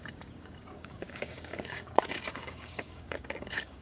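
Crisp fried pieces dropped and pushed onto a pile in a wicker basket lined with banana leaf, giving scattered light crunchy clicks, the sharpest about two seconds in.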